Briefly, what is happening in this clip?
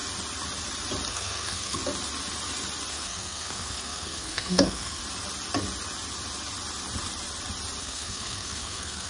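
Shrimp frying in butter in a skillet, a steady sizzle. A few light clicks of a fork against the pan as the shrimp are turned.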